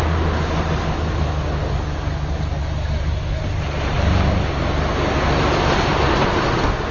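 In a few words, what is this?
waves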